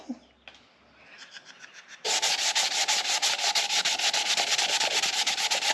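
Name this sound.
power tool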